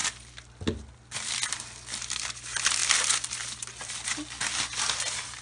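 Plastic mailer envelope being cut with scissors and then pulled and torn open by hand: a few sharp snips and a knock in the first second, then a long crinkling rustle of plastic.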